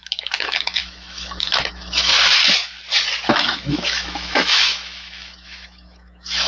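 Plastic shopping bag rustling and foil trading-card packs crinkling as they are handled: dense crackling at first, then several short bursts of rustle.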